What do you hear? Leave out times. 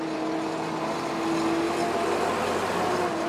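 A motor vehicle running on the road.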